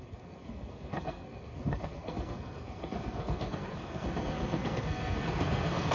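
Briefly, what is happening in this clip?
Five-car electric limited-express train passing at speed, its wheels clacking rapidly over the rail joints.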